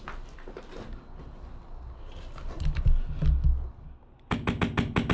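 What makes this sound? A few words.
airsoft rifle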